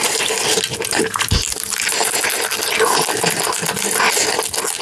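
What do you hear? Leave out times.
Close-miked eating sounds: a person chewing with a full mouth, a fast, dense run of wet smacking clicks that goes on without pause.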